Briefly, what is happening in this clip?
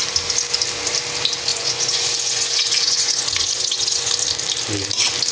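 Minced garlic frying in hot cooking oil in a wok, a steady sizzle full of small crackles. This is the garlic being sautéed until it turns golden brown.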